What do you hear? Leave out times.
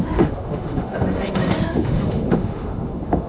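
Wind buffeting the microphone and water slapping against a kayak hull, with scattered clicks and knocks throughout.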